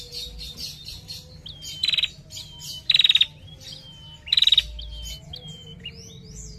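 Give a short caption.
Female prenjak singing.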